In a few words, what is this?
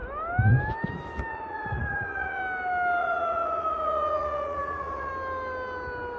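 siren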